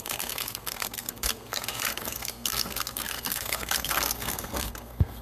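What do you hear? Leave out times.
Foil wrapper of a Panini Prizm basketball card pack crinkling and tearing as it is opened by hand.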